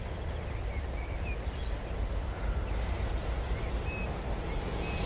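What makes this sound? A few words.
freight train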